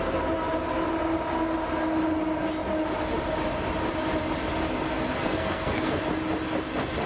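Loaded coal train rolling past at close range: the trailing diesel locomotive goes by, then the coal hopper cars rumble and clatter on the rails. A steady droning tone runs under it and fades out about six and a half seconds in.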